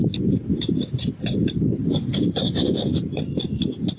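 Barnacles and grime being scraped and rubbed off a horseshoe crab's hard shell: a continuous rasping scrape dotted with many sharp clicks, thickest about two and a half to three and a half seconds in.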